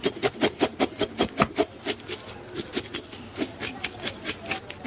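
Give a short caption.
Knife blade scraping the scales off a reef cod on a wooden cutting board in repeated rasping strokes.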